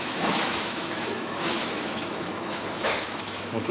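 Kitchen background noise: a steady hiss that swells a few times.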